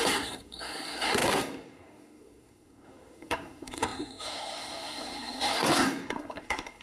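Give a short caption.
Plastic splash shield and fasteners being handled and fitted under a car.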